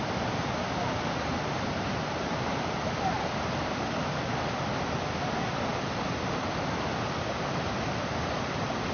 南山溪, 仁愛鄉南豐村, Nantou County - Streams and waterfalls
Waterfalls facing far away
Zoom H2n MS+XY +Sptial Audio